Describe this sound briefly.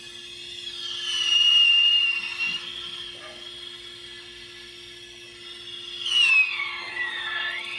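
High-pitched machinery squeal in two long spells over a steady hum.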